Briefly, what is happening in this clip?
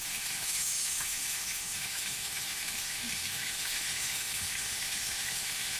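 Marinated chicken pieces frying in hot vegetable oil and butter in a frying pan, a steady dense sizzle.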